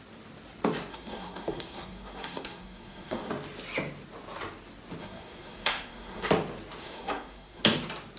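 Cardboard headphone box being handled and opened by hand: scattered taps, knocks and scrapes, a few of them sharp.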